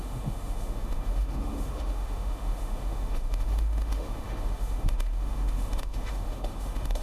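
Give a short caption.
A car's steady engine and road rumble recorded from inside the moving vehicle.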